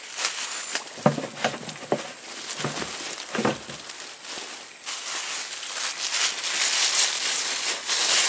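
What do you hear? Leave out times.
Swamp ambience.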